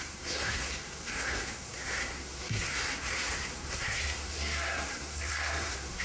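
Large round paintbrush scrubbing back and forth across a canvas: a faint, dry, rhythmic swishing of about one stroke every two-thirds of a second, over a low steady hum.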